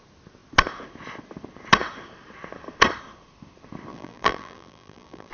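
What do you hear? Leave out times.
Fireworks mortar battery firing shot after shot from close by.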